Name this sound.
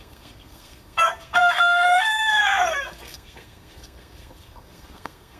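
rooster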